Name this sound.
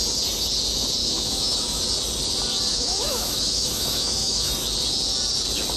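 cicada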